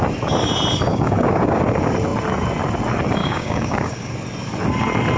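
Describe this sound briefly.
Dense road traffic.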